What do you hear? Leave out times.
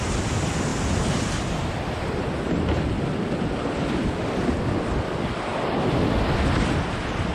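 Loud, steady rush of whitewater rapids heard from a kayak running through them, with water and wind buffeting the microphone.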